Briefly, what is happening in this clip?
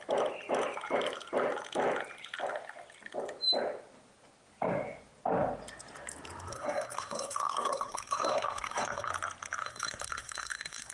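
Water from a samovar's tap running into a glass tea glass.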